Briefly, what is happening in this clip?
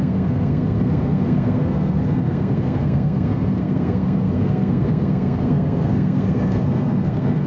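Steady cabin noise of an Airbus A350-900 in flight, heard from a window seat over the wing: a constant low rumble of airflow and its Rolls-Royce Trent XWB engines, with a faint steady hum on top.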